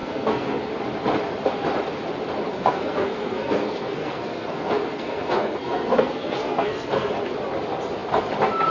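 Metro station escalator running: a steady mechanical rumble with irregular clicks, under a general echoing station din. A short steady tone sounds near the end.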